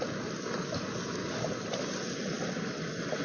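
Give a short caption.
Sliced onions sizzling steadily in hot oil with spice seeds in a small stainless steel camping pot, stirred now and then, with a few sharp clicks.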